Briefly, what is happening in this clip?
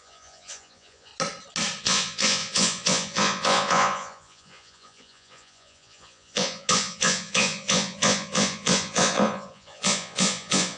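Hammer driving small nails into plywood panels to join a speaker box.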